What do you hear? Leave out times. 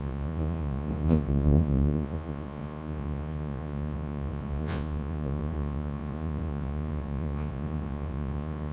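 Interior of a Meitetsu electric commuter train running, with wheels clicking over rail joints. The motor whine slowly falls in pitch as the train slows for the next station.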